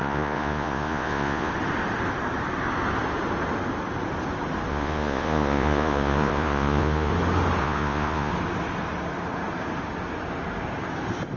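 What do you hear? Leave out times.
Steady road traffic on a multi-lane avenue, a wash of tyre and engine noise, mixed with a two-car Tatra T3SU tram train rolling away along its tracks.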